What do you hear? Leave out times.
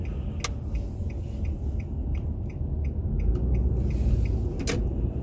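Car engine and road rumble heard inside the cabin, swelling and easing with the traffic.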